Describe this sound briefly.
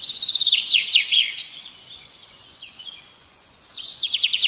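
A small songbird singing.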